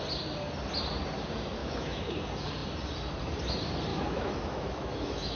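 Birds calling over a steady low background hum, with short high chirps every second or two and a few low cooing notes.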